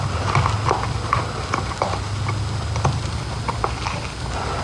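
Scattered light clicks and taps of hands working the plastic air filter cover on a RedMax edger engine, irregular and a few to a second, over a faint low hum.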